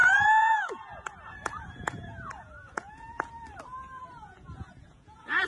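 Onlookers whooping with long cries that rise and fall in pitch: the first is loud, and several fainter ones follow. A few sharp clicks fall between the cries.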